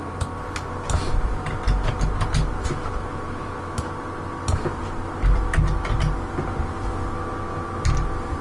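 Computer keyboard keys tapped in short irregular runs while coordinate numbers are typed in, with a few dull low knocks among the clicks. A faint steady hum lies underneath.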